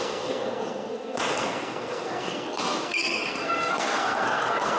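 Badminton rally: rackets hitting the shuttlecock with sharp cracks, four in all, the loudest about one and a half seconds in. Shoes squeak on the court floor and voices murmur, echoing in a large hall.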